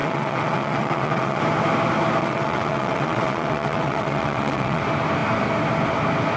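Passenger boat's engine running steadily under way: an even drone with a steady whine held over it, mixed with the rush of water and wind.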